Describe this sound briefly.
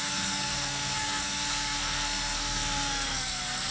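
Cordless drill running steadily as it drills through a small brass flange, with a steady motor whine.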